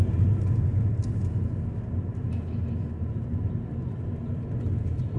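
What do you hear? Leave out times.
A car driving.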